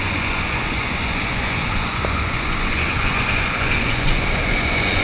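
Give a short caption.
Steady rushing wind noise on a small action camera's microphone as the bicycle is wheeled and ridden.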